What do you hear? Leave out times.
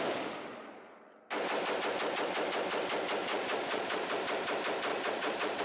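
AR-style rifle firing fast at an indoor range.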